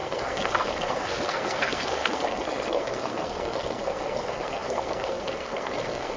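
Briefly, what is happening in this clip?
Water running and trickling steadily.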